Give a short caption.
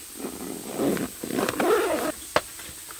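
Camping gear being handled inside a fabric tent room.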